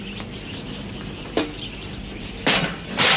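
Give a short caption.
A quiet room with a faint steady background and a few scattered soft clicks.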